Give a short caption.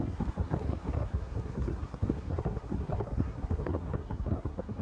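Car travelling at speed, heard from inside: loud road and wind rumble with constant irregular buffeting.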